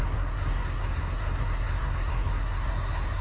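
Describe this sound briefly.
Massey Ferguson tractor engine idling steadily with a post driver on its rear linkage.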